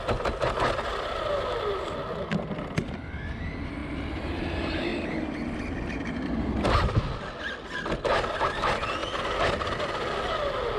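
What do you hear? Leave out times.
Several radio-controlled cars being driven hard, their motors whining and repeatedly gliding up and down in pitch as they speed up and slow down, with occasional sharp knocks.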